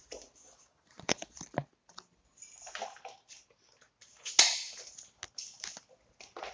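Sandalled footsteps on a tiled floor and stairs: irregular slaps and scuffs, with some rustling of clothing and handling in between.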